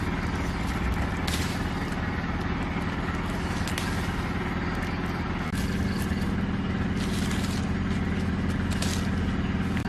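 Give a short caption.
A steady low engine-like hum runs throughout, with scattered clicks and crackles of leaves and twigs being handled as fruit clusters are picked from a branch.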